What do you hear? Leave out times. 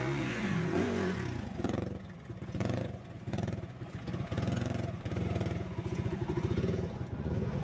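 Trial motorcycle engine running steadily as the rider works through a rocky section.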